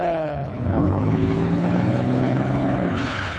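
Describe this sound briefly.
Car engine revving hard.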